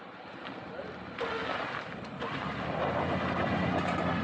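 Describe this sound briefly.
Electric vehicle winch running under load, a whirring motor with a fast, even rattle, as it pulls a rolled-over SUV back upright.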